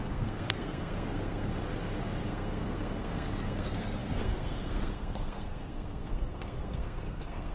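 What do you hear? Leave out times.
Open-air crowd ambience on cobblestones: footsteps and irregular knocking over a low murmur of voices.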